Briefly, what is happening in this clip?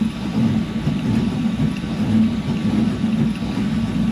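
Railcore II 300ZL CoreXY 3D printer printing infill at 250 mm/s: its stepper motors whir and buzz, the pitch and level changing rapidly with each fast back-and-forth move of the print head.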